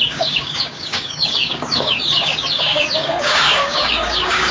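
Chicks peeping over and over, several quick falling peeps a second. About three and a half seconds in, a rustling noise from the camera being moved joins in.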